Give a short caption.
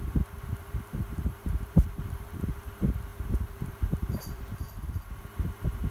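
Tronic electric desk fan running, its airflow buffeting the microphone in an uneven low rumble, with a steady motor hum underneath.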